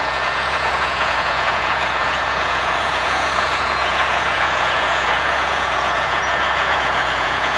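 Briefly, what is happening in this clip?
Remote-control toy excavator working its arm and bucket in soil: a steady mechanical whirring from its motors and gears.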